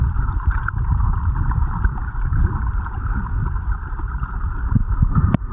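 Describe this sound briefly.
Muffled underwater rumble and sloshing of water moving against a camera held underwater while snorkeling.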